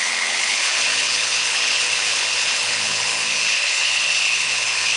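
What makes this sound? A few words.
power saw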